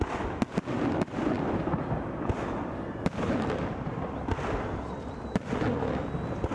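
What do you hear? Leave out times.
Fireworks display: aerial shells bursting one after another, a dense, irregular run of sharp bangs over a continuous rumble.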